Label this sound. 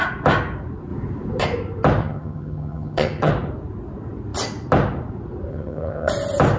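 voice and taps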